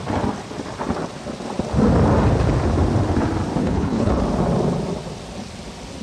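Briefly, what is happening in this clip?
Thunder over steady rain.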